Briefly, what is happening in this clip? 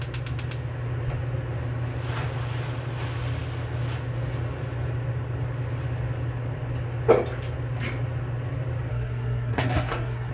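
Scattered knocks and clinks of dishes and utensils being handled in a kitchen, over a steady low hum.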